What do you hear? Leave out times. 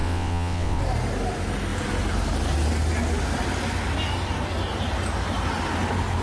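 Road traffic on a town street.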